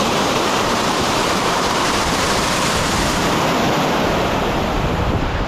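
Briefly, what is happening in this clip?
Steady rush of a mountain stream's water over rocks and cascades.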